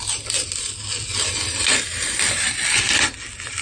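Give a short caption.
Blue painter's tape being peeled off watercolor paper.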